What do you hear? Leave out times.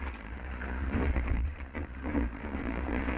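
Water rushing and splashing along a surfboard as it rides a broken wave, with heavy wind and water rumble on a camera mounted on the board's nose.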